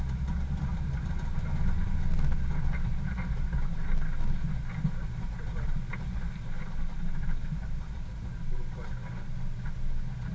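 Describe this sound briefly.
Off-road 4x4 vehicle driving slowly over a muddy, rutted track, heard from its bonnet.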